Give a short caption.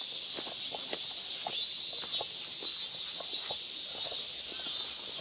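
Cicadas singing in the trees.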